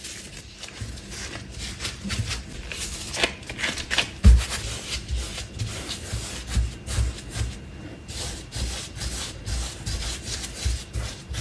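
Gloved hands rounding balls of yeast pizza dough on a floured silicone mat: soft rubbing and scuffing with repeated dull thuds as the dough is pushed and turned, the loudest thud about four and a half seconds in.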